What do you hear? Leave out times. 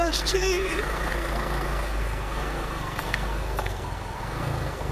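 Suzuki Gixxer SF single-cylinder motorcycle riding at low speed through traffic, with steady wind and road rush on the rider's camera microphone.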